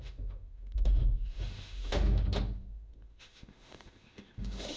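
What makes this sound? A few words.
kitten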